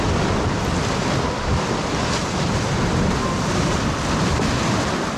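Steady rushing, surf-like noise of the Churning Caldron hot spring's pool churning and boiling, mixed with wind buffeting the microphone.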